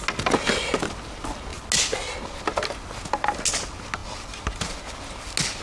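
Dry wooden sticks knocking and clattering as they are picked up and laid on a pile of firewood: scattered sharp knocks, the loudest about one and a half seconds in and again near the end.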